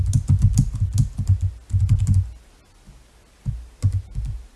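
Computer keyboard typing in quick runs of keystrokes, pausing about two and a half seconds in and picking up again about a second later.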